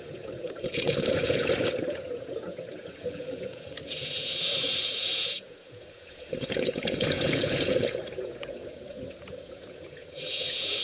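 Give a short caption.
Scuba diver breathing through a regulator underwater: a short hiss as each breath is drawn.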